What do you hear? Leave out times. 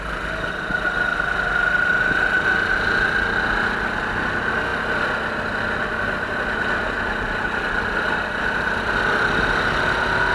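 Go-kart engine running under the driver, its pitch rising and falling in long sweeps as the throttle is opened and closed around the track.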